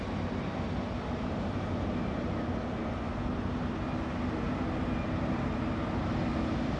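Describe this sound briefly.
Heavy diesel earthmoving machinery working rock: the engine of a large hydraulic excavator, a Liebherr R992 among them, runs steadily under load amid rock and steel clatter.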